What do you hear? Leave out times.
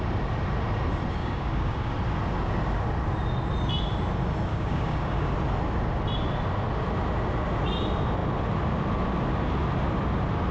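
City road traffic: a steady low rumble of engines and tyres, with short horn toots from other vehicles several times.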